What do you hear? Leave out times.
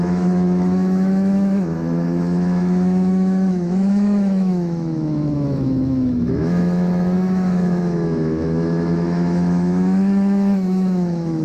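A mini racing motorcycle's engine run hard at high revs, its pitch climbing under acceleration, stepping down abruptly at gear changes and dipping as it slows for corners, over and over, with a steady rushing hiss of wind.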